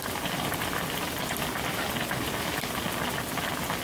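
Rabbit stew simmering in a cast-iron Dutch oven on the fire: a faint, steady bubbling with many small pops.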